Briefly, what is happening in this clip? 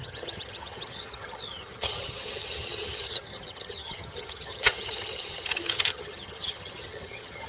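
Small birds chirping outdoors in quick repeated rising and falling calls.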